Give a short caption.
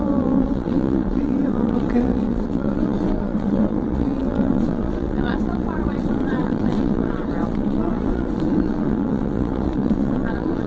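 Steady road and engine noise inside a moving car's cabin.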